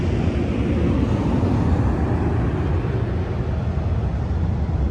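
Amtrak Capitol Corridor bilevel passenger cars rolling slowly past, a steady low rumble of wheels on rails, with wind buffeting the microphone.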